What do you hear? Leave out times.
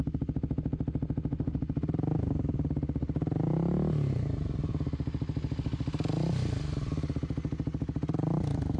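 Kawasaki Ninja 250 SL single-cylinder engine running through a 3Tech Tridente Spartan F20 aftermarket exhaust in silent mode, its butterfly valve only partly closed.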